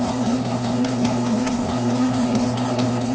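A steady electric motor hum with faint, quick ticking over it.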